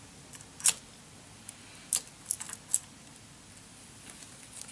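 Small metallic clicks and clinks from steel scope ring caps being set onto the rings by hand: four short clicks over about two seconds, the first the loudest.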